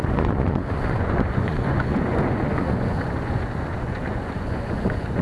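Wind buffeting the microphone of a camera on a moving bicycle, a steady loud rumble mixed with the tyres running over a gravel towpath.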